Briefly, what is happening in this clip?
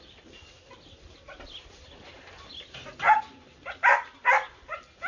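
Farm animal calls.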